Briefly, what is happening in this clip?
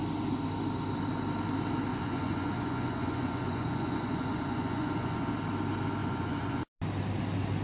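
Fire engine idling: a steady, unbroken engine drone with a low hum.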